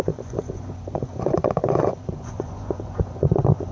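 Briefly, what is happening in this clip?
Handling noise from a clip-on phone lens clip rubbing over the phone's microphone.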